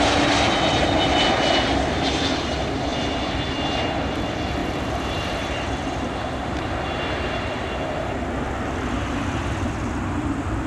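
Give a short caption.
Cessna 680A Citation Latitude business jet's twin turbofans passing on arrival.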